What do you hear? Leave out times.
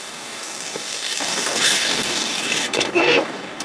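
Wind rushing through leafy trees as a storm builds.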